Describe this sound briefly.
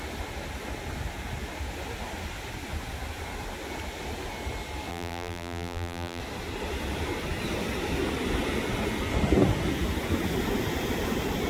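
Ocean surf breaking on a sandy beach, mixed with wind rumbling on the microphone.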